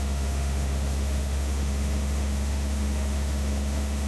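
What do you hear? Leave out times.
Large band sawmill running with a loud, steady deep hum as a big trembesi (rain tree) slab is pushed through the blade.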